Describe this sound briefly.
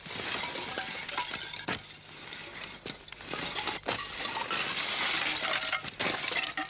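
Lumps of freshly burnt charcoal clinking and crackling as a smoking charcoal kiln is dug open, with a steady scraping rustle through it. Sharp clicks stand out, and the rustle swells and fades in waves.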